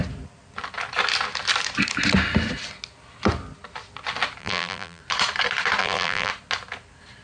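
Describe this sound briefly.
Stiff plastic blister packaging crackling and crinkling in irregular bursts as it is opened and the booster packs are taken out.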